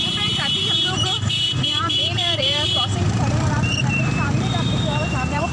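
Small road vehicles' engines running close by, with a vehicle horn held for about three seconds at the start and a shorter horn tone a little later, over background voices.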